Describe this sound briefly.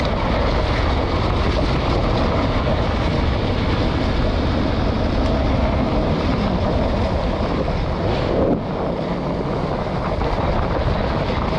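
Dirt bike engine running steadily as the bike rides along a dirt trail, heavily mixed with wind buffeting on the bike-mounted camera's microphone.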